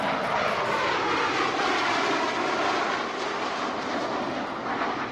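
Blue Angels F/A-18 Hornet jets flying past in close formation: a loud, steady jet-engine roar that eases slightly over the last couple of seconds.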